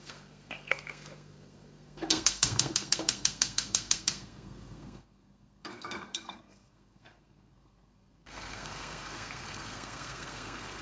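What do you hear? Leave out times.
Kitchen cooking sounds.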